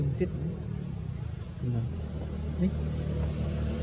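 Steady low hum of a running vehicle engine, with snatches of people's voices talking briefly near the start, around the middle and a little later.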